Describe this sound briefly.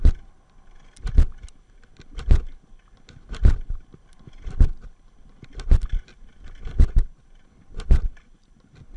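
Wheeled dryland rig running fast along a dirt track behind two sled dogs, a steady rolling rumble.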